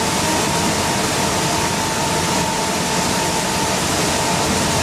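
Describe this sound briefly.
Cabin sound of an Orion V transit bus cruising at highway speed in the rain. Its drivetrain drones steadily with a constant whine, over the hiss of tyres on the wet road.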